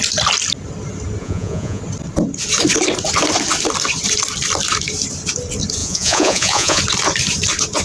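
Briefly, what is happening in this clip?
Water splashing and sloshing as powdery sand is crumbled and mixed into it by hand, in long noisy stretches broken by a few quieter pauses.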